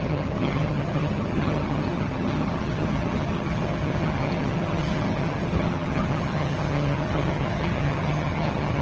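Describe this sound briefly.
Moscow Metro 'Moskva-2020' train running between stations, heard from inside the car: a steady, loud low rumble of wheels and running gear on the track.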